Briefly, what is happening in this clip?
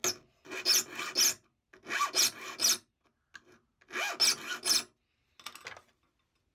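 A saw file rasping across the teeth of an old handsaw, sharpening its blunt teeth. A few light strokes come first.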